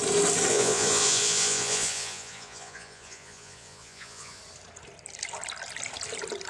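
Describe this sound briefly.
Crane urinal flushing through its chrome flush valve.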